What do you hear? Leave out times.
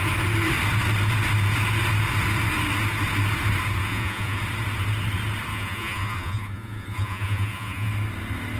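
Snorkelled ATV engine running at speed, with steady wind noise on the microphone.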